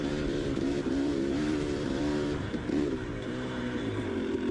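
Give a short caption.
KTM 300 XC two-stroke single-cylinder dirt bike engine revving up and dropping back over and over as the throttle is opened and closed while riding.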